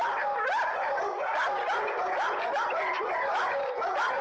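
Dogs in shelter kennels barking and yelping without pause, many short rising-and-falling calls following one another and overlapping.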